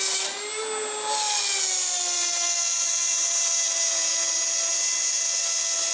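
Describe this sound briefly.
Rotary-tool spindle of a Shapeoko 2 CNC router running at high speed while milling a slot in acrylic sheet: a steady high-pitched whine.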